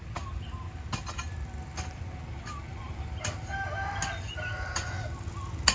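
A rooster crowing in the background, one drawn-out crow about three and a half seconds in, with scattered sharp clicks throughout.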